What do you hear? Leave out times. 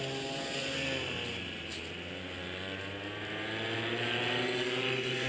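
Small 50cc and 80cc kid-kart two-stroke engines buzzing as karts lap the track. The pitch rises and falls as they accelerate and lift off.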